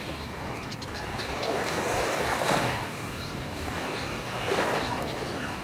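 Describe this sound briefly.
Small surf waves washing in on the beach.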